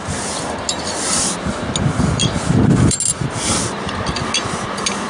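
The induction (Ferraris) discs of a Reyrolle TJV electromechanical protection relay being turned by hand: a soft rubbing and scraping, louder in the middle, with scattered light clicks as the mechanism moves and the trip flag indicators drop.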